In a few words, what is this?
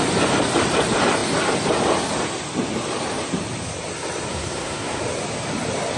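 pressure washer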